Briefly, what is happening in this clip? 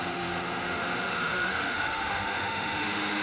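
Motorboat engine running steadily under a hiss.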